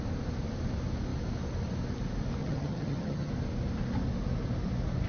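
Steady low drone of a ship's machinery running, an even hum that neither rises nor falls.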